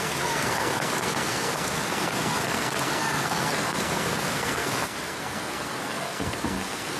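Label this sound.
rain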